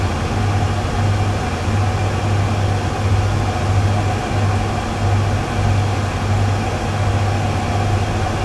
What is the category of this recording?
Sound effects > Objects / House appliances